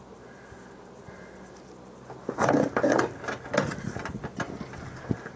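Handling noise as a raw sheep hide is pressed and shifted over a metal drum. A quick run of rubbing, scraping sounds starts about two seconds in, followed by scattered sharp knocks and clicks.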